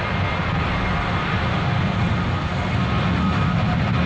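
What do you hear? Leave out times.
Boeing 737-700's twin CFM56-7B turbofan engines at takeoff thrust, a low rumble with a rushing hiss that grows as the jet rolls down the runway.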